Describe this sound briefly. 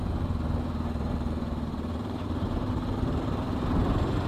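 Suzuki GS 500E's air-cooled parallel-twin engine running under way, its pitch drifting with the throttle.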